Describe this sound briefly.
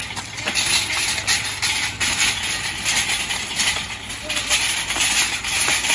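Steel-mesh garden wagon rolling over a gravel driveway: its tyres crunch steadily on the gravel, with scattered sharp clicks and rattles from the loose cart frame.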